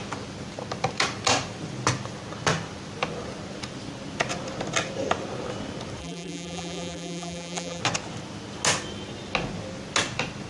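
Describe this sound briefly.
Small screwdriver working the screws out of a laptop's plastic bottom cover: faint, irregular sharp clicks and taps of metal on screw heads and plastic, scattered through.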